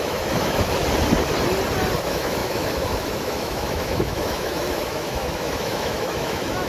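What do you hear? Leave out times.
Sea surf breaking and washing over a rocky shore: a steady rushing of water with small surges as the waves hit the rocks.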